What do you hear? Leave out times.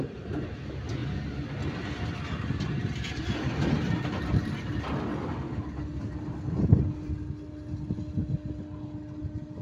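Indian Railways passenger coaches passing close at speed: a steady rush and rattle of steel wheels on the rails, with knocks over the rail joints.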